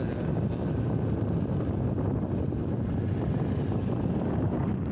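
Loud, steady wind rush on the microphone of a moving vehicle, mixed with the vehicle's running noise.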